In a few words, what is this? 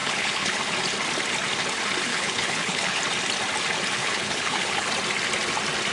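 stream cascade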